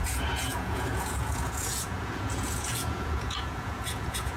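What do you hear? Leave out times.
3D-printed single-edge safety razor scraping through lathered whiskers on the cheek in a quick series of short strokes.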